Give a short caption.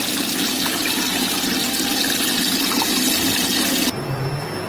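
Water rushing into a Domus commercial washer extractor through its detergent dispenser as the machine fills for a cold pre-wash.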